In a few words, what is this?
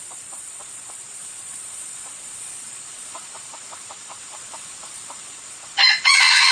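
junglefowl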